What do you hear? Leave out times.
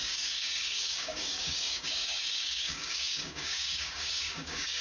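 A steady high hiss, like rubbing or sanding, with a run of brief breaks and faint clicks in the later part.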